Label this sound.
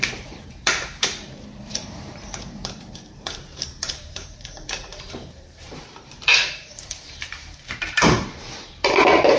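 hand tools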